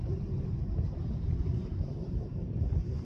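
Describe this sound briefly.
Steady low wind rumble buffeting the microphone over the rushing wash of waves at sea.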